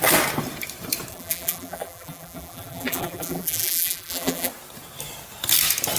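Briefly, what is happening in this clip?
Scissors snipping and a small piece of repair wrap rustling as it is cut and handled, heard as short scattered bursts of crinkling and clicks.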